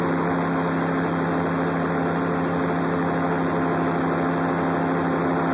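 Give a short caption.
Airboat's engine and air propeller running very loud and steady under way.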